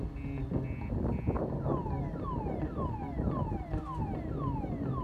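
Car alarm cycling through its tones: a string of rapid high beeps, then, from about two seconds in, a falling whoop repeated about twice a second.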